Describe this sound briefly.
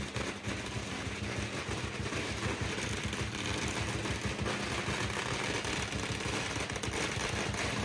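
A long string of firecrackers going off in a continuous, rapid crackle of bangs at a steady level.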